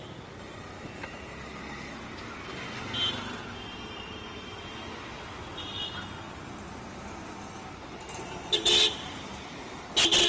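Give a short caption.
Road traffic on a busy city street: a steady rumble of passing vehicles with frequent short horn honks.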